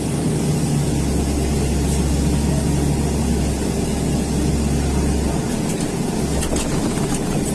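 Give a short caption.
John Deere front loader's diesel engine running, heard inside the cab. Its note rises and falls several times as the machine drives and lifts its loaded bucket.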